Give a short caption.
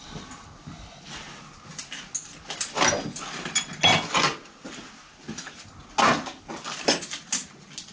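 Irregular metallic clicks, clinks and knocks of small hub parts and hand tools being handled on a workbench while working on a kids' bike freewheel hub, with a few louder knocks.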